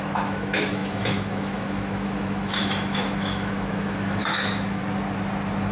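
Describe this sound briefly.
Scattered clinks and taps of small glass spice jars, their lids and a spoon against a metal cooking pot and the worktop.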